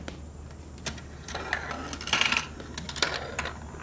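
A marble running down a plastic Gravitrax marble run, clicking and clattering on the track pieces, with a longer rattling stretch about two seconds in. It passes cleanly through a 3D-printed drop tile.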